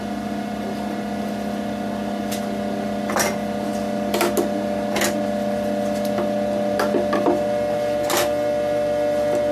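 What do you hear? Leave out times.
Scattered sharp clicks and taps of handling work on a wooden board, with red spring clamps going onto its edge, over a steady drone of several tones that slowly grows louder.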